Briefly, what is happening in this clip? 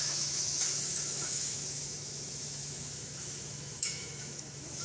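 Meat, shrimp and vegetables sizzling on a hot teppanyaki steel griddle, a loud steady hiss.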